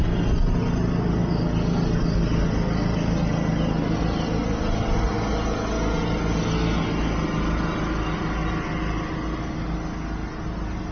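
Steady low mechanical hum that holds level throughout.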